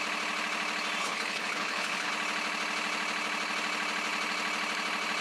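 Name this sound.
truck engine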